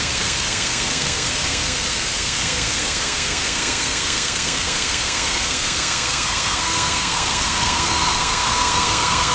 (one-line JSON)
{"title": "Hradní, Ostrava-Slezská Ostrava, Czechia - Proluky - Cesta tam a zase zpátky", "date": "2022-04-11 13:04:00", "description": "zvuková krajina z okolí hradu", "latitude": "49.83", "longitude": "18.30", "altitude": "214", "timezone": "Europe/Prague"}